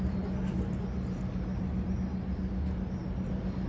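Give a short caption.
Steady low engine hum of a motor vessel under way: one constant low drone over a wash of noise, unchanging throughout.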